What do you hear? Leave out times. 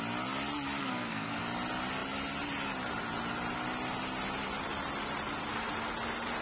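Single-cylinder motorcycle engine accelerating hard from a launch. Its pitch rises and falls at two quick gear shifts.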